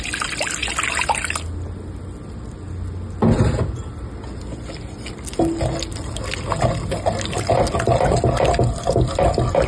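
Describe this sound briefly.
Hot milk poured into a pot of flour roux.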